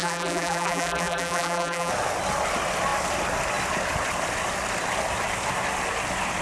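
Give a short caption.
Steady background hubbub, an even wash of noise with faint, indistinct voices of people in it.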